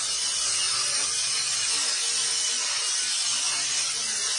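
Electric winch on a stacker lift running steadily as it hoists a 127 kg electric motor on its platform, a loud even mechanical noise with a low hum. It cuts off sharply near the end.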